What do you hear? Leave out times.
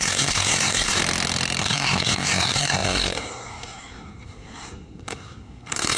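Fullboar 17 mm, 1050 W electric demolition hammer chiselling concrete.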